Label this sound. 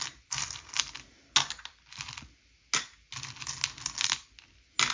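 candy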